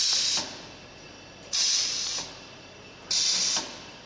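Chisel mortiser making repeated cutting strokes: three short bursts of hissing cutting noise about a second and a half apart, each starting suddenly and then fading, over a steady lower background.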